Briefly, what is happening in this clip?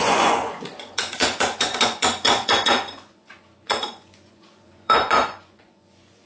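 Handheld stick blender blitzing chopped pepper, tomatoes and chilli in a jug, run in long bursts with brief pauses.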